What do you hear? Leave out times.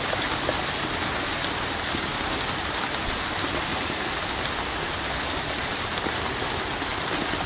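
Steady rainfall: an even hiss of rain with a fine patter of individual drops, unchanging throughout.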